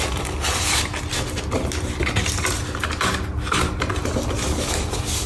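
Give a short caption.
Cardboard watch boxes being handled and packed away: paper-covered card boxes sliding and scraping against each other, with repeated rustling and a couple of sharper taps as box and lid come together.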